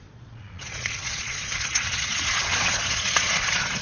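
Kitchen waste water poured from a plastic container, splashing onto food scraps in a plastic bucket. The pour starts about a second in, then builds and runs steadily.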